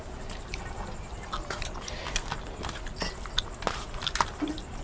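People eating rice by hand from steel plates: chewing and mouth sounds, with irregular light clicks and scrapes of fingers against the plates.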